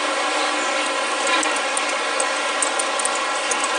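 Laptop keyboard being typed on: an irregular run of light key clicks over a steady background hum.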